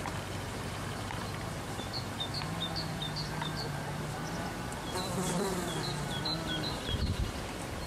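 A flying insect buzzing, a low hum that wavers slightly in pitch. Twice a small bird sings a run of short high chirps, about four a second. There is a brief louder noise about five and a half seconds in and a few low thuds near the end.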